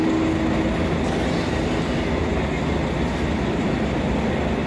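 Steady low rumble of vehicle noise, with a short steady hum in the first second.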